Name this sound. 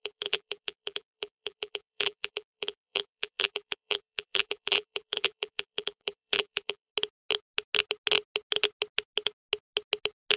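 clicking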